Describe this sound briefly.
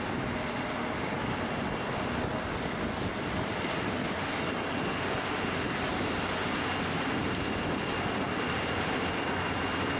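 Steady rumble of trains moving through a rail yard, with wind buffeting the microphone.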